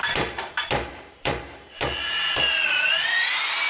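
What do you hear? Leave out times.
Woodworking on a wooden window frame: a dozen or so sharp, irregular knocks of chisel work into the wood.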